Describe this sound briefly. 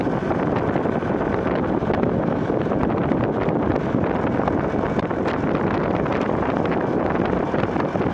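Steady wind rushing over the microphone of a moving bike, with engine and road noise of riding at speed underneath.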